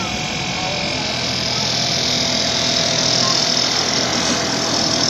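Motor of a blue miniature ride-on locomotive on a garden railway, running steadily as it pulls a passenger train and growing gradually louder as it comes closer.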